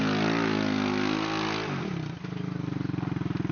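Yamaha Rhino UTV's single-cylinder engine revving under load as the spinning tyres churn through loose dirt on a steep climb, then dropping about halfway through to a steady, rapidly pulsing idle as the machine tops out.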